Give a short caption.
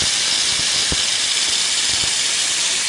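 Steady hiss of water spraying under garden-hose pressure from a leaking nut/valve on the side of a General Pump EZ3035 pressure-washer pump, with the engine off, the jet splashing onto the frame below. The owner doesn't know why water escapes there and doubts it is normal.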